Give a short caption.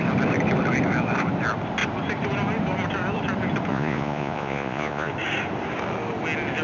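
Boeing 737 airliner's jet engines at takeoff power during the takeoff roll.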